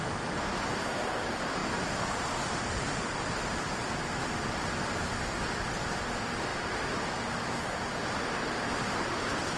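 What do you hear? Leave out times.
Radio-control FPV aircraft's motor and propellers running steadily under a heavy rush of wind, as picked up by its onboard camera.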